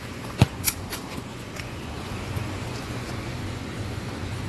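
Steady low outdoor background hum of distant road traffic, with one sharp click a little over half a second in and a few fainter ticks just after.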